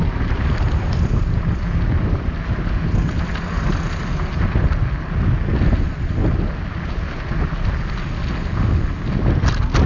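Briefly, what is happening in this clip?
Wind buffeting the microphone of a camera on a moving bicycle: a steady low rumble, with a few faint knocks and clicks from the ride.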